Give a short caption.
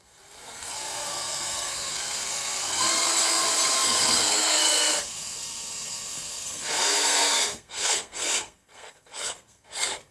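Cordless drill running into a wooden roof batten.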